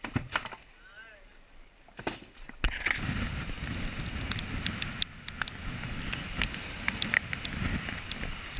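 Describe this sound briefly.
A few knocks and clicks.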